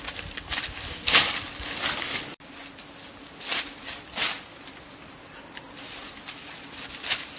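Rustling in leaf litter and undergrowth: a few footsteps and brushing sounds as a person moves through forest vegetation.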